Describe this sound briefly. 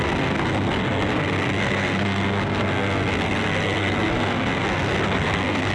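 Electric motor and propeller of a GWS Slow Stick RC plane in flight, heard through its onboard FPV microphone: a steady hum with a high whine, over a dense hiss.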